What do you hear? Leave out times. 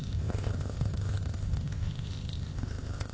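Domestic cat purring steadily, close to the microphone.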